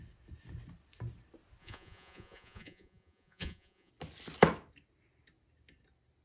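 Small metallic clicks and ticks of a threading die being worked by hand on a 1/4-20 bolt held in a bench vise, chasing the threads clear of old bedding compound. About four and a half seconds in, a sharp metal clack, the loudest sound, as the die stock is set down on the bench.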